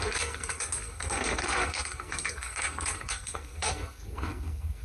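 Crisp crackling clicks from crunching a roasted garlic bagel chip and handling the crinkly chip bag. The clicks come thick and fast for about three and a half seconds, then fall to a faint scatter.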